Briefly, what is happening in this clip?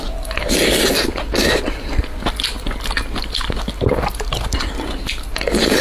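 Close-up eating sounds: chewing mouthfuls of a soft noodle and rice dish, with many short, sharp clicks of a wooden spoon against a glass bowl.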